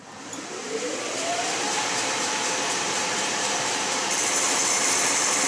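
Metal lathe switched on, its spindle drive whining upward in pitch as it comes up to about 600 RPM with a 6-flute roughing end mill in the chuck, then running steadily. About four seconds in, a high hiss joins as the end mill begins cutting dry into the steel tube.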